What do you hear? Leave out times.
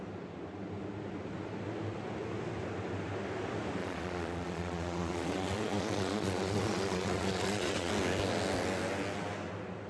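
A pack of outlaw karts racing, many small engines running at high revs together.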